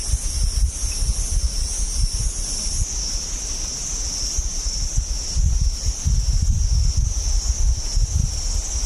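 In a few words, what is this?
rooster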